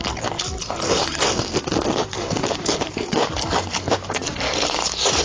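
Biting and chewing a fried chicken drumstick's crispy coating, close to a clip-on microphone: a rapid, uneven run of crisp crunches and crackles.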